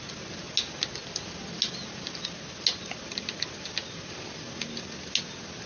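Piezo igniter on an RRT-type gas stove valve clicking four times as the knob is turned, being tested for a spark after the igniter plug has been reconnected. The snaps are sharp and single, about a second apart, with a longer gap before the last.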